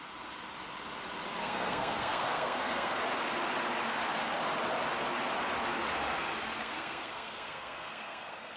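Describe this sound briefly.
Keihan electric commuter train passing through at speed.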